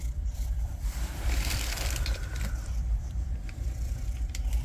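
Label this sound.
fur rubbing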